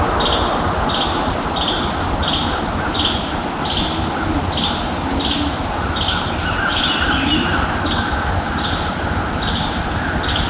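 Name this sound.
insect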